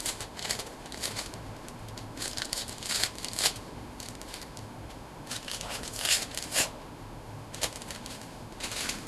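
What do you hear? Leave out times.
Foil trading-card pack wrappers being torn open and crinkled by hand: a faint, irregular run of rips and crackly rustles.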